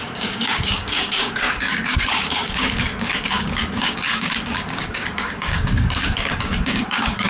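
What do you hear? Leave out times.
Wire whisk beating egg whites in a metal bowl by hand.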